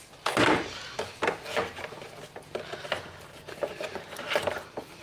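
Battery cables being handled and worked into plastic cable trunking: a series of knocks and clicks with rubbing and rustling between them, the loudest knock about half a second in.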